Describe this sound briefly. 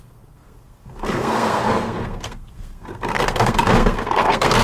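Clear plastic blister tray crinkling, crackling and clicking as it is handled.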